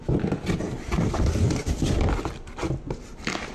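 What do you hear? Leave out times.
Cardboard boxes being handled and opened: flaps scraping and knocking, with plastic packaging rustling, in irregular bursts.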